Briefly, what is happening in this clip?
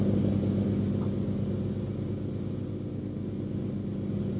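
Steady low electric motor hum from the bass boat's bow-mounted trolling motor, holding position while fishing.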